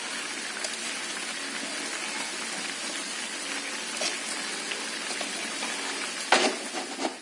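Ground spice paste frying in oil in an aluminium wok, a steady sizzle and bubbling. A few brief knocks come about six seconds in, and the sound cuts off suddenly just before the end.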